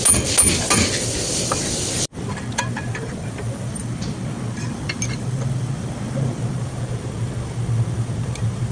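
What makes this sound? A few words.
hammer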